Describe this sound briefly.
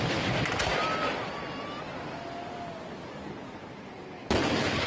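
Aerial fireworks shells bursting overhead.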